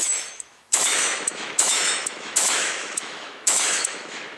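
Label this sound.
rifle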